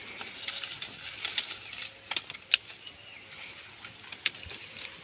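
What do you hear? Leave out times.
Rustling of mango-tree leaves and branches, with several sharp snaps or clicks as the fruit and twigs are handled.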